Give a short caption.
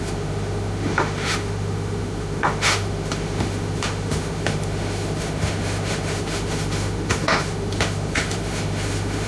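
Metal bench scraper cutting bread dough on a worktop: a few faint, scattered clicks and knocks as the blade meets the counter and the pieces are moved, over a steady low hum.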